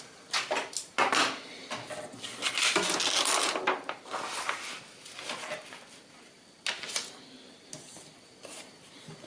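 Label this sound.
craft knife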